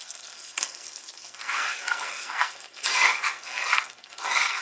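Spoon stirring thick garlic-tamarind gravy in an aluminium pot, working in freshly added jaggery. Wet, scraping swishes come about once a second, starting about one and a half seconds in, over a quiet simmering hiss.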